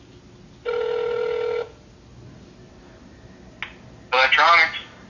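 One ring of a telephone ringing tone over a phone's speakerphone, about a second long, while the call is being transferred. A click follows about three and a half seconds in.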